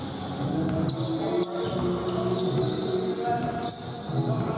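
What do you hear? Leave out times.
A basketball game in a large gym: the ball bouncing on the court, with many short sharp sounds and players' voices scattered throughout.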